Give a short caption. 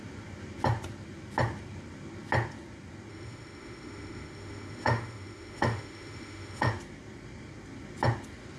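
Chinese cleaver cutting through sausages and knocking on a wooden chopping board, one sharp knock per slice.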